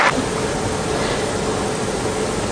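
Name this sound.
tennis racket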